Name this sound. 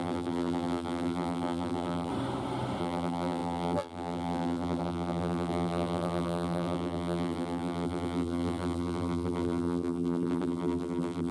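truck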